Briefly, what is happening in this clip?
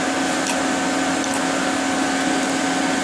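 A steady low electrical hum over a faint hiss, with three faint high ticks spread through it.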